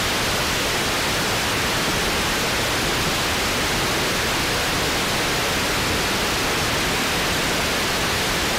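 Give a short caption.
Loud, steady static hiss with no engine or propeller tone in it, even and unchanging throughout.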